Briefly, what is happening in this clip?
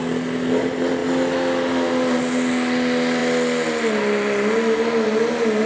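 Modified diesel pulling truck running flat out under load while dragging a sled.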